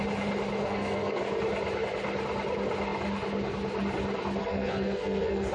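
Seibu 2000 series electric train running, heard from inside the car: a steady rumble of wheels and track under a low drone that pulses slightly.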